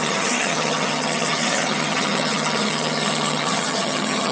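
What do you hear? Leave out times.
Tractor diesel engines running hard under load in a tug-of-war, the rear tyre spinning in place on wet concrete.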